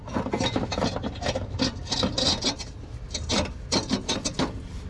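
A catalytic converter from a BMW 325i exhaust being worked loose and pulled down past its mount: irregular metal scraping and rubbing with short knocks, the pipe catching on the mount.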